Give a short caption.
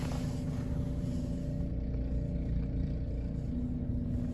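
A motor or engine running steadily, a hum over a low rumble.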